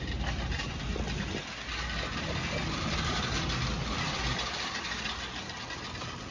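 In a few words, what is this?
shopping cart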